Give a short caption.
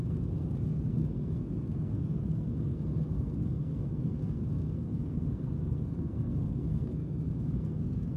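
Boeing 737-900ER's twin CFM56-7B27E turbofans heard from inside the cabin over the wing during the takeoff roll.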